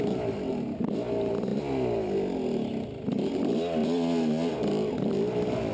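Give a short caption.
Yamaha dirt bike engine running under way on a rough trail, its note rising and falling with the throttle.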